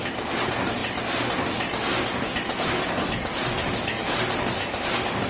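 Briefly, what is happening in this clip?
BJA4P double-decker sealing and cutting bag-making machine running, a steady rapid mechanical clatter.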